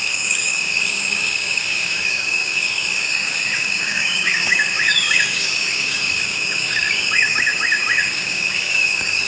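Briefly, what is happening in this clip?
Steady, shrill chorus of forest insects.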